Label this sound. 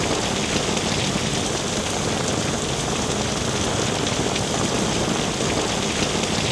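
rain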